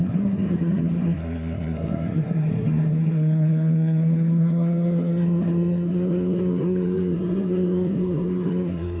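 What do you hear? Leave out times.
The inline-three engine of a 2017 Triumph Street Triple 765 RS, through a Scorpion Serket carbon exhaust, heard from the rider's seat while riding.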